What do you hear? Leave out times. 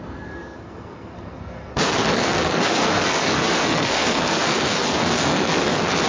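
Controlled-demolition explosive charges going off.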